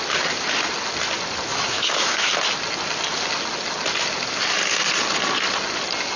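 Soft rustling and scraping in a few short, irregular bursts, the longest about one and a half seconds in and about four and a half seconds in.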